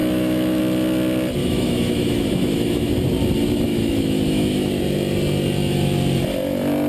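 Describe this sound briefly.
Ducati V-twin motorcycle engine running hard around a track lap.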